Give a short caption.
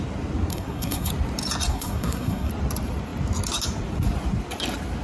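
Light handling sounds of threading a five-thread overlock machine: a scattering of short, sharp snips and rasps as the threads are pulled through the guides and worked with a metal tool, over a steady low hum.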